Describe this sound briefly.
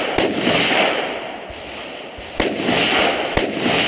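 AR-15-style semi-automatic rifle fired in three quick strings of shots, roughly a dozen sharp reports in each, with short pauses between strings.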